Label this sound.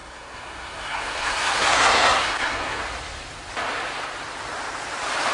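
ocean waves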